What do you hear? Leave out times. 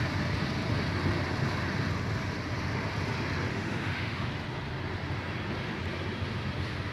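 Freight train cars rolling past close by, their wheels clicking over the rail joints.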